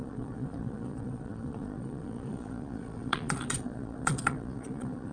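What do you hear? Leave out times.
Sparse, faint metal clicks and taps from a hand screwdriver with a T25 Torx socket bit driving screws into a DCT470 transmission's mechatronic unit.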